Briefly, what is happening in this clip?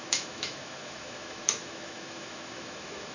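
Small, sharp metal clicks of a lock pick and tension wrench working the wafers inside a Bricard Supersureté lock cylinder.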